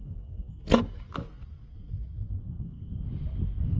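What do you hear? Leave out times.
Arrows shot from a bow at a hanging target.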